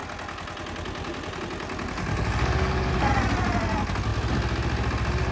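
Small turbocharged tractor diesel engine running. About two seconds in it is opened up and grows markedly louder, with a heavier low beat, as it works against the load of the harrow. Brief falling whines sound over it twice.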